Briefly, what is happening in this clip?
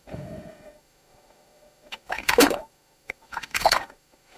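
Underwater sound heard through an action camera's waterproof housing.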